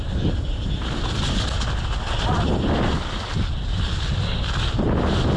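Heavy wind buffeting the microphone: a constant low rumble with irregular gusty swells.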